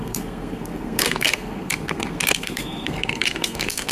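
Clear plastic wrapper crinkling and crackling as it is peeled and crumpled off an L.O.L. Surprise ball, a quick run of sharp crackles starting about a second in.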